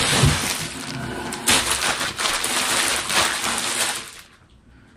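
Packaging rustling and crinkling as items are handled and pulled out of a box, stopping about four seconds in.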